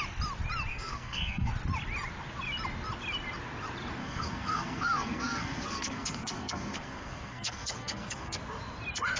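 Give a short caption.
Four-week-old English Pointer puppy whimpering.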